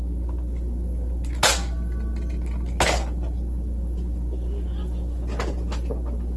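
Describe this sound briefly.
A few sharp knocks over a steady low hum.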